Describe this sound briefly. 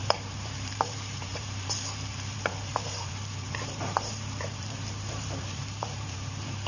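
Wooden spatula stirring and scraping egg and vegetables in a nonstick wok, with irregular clicks of the spatula against the pan over a soft frying sizzle and a steady low hum.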